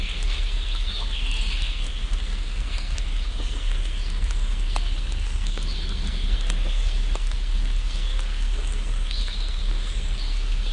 Morasko Nature Reserve, beaver pond - metal plate
(binaural) standing on a short, rickety pier extending into the pond. thick raindrops splash on the water surface. every once in a while a raindrop hits an information post on the right.